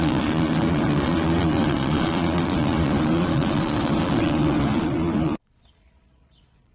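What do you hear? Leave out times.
Asphalt paver's engine running at close range: a loud, steady machine drone with a constant hum.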